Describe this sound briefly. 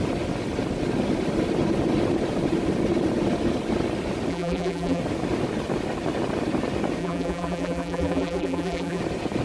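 Freight train cars rolling steadily past a grade crossing, a continuous low rumble of wheels on rails heard from inside a car.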